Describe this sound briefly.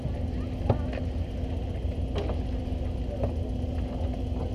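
Ice hockey play on an outdoor rink heard close up: scattered sharp knocks of sticks and puck and the scrape of skates, over a steady low hum and rumble.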